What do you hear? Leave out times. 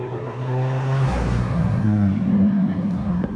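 Several cars taking a tight bend one after another, their engines revving up as they accelerate out of the corner and dropping back with gear changes. The sound switches abruptly from one car to the next several times.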